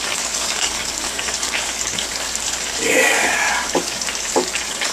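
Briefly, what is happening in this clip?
A pan of tomato-based jambalaya simmering: a steady faint sizzle with small scattered pops. Light handling and scraping noises as butter is spread on crusty French bread.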